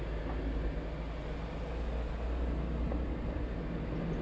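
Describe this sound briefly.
Jeep Wrangler JL engine running at low revs as it crawls a rocky dirt off-road trail, with a steady deep rumble.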